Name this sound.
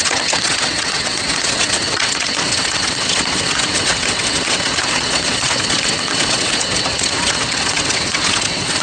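campfire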